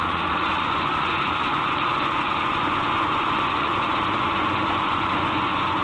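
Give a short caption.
Motorcycle engine running at road speed under heavy wind rush on a bike-mounted camera.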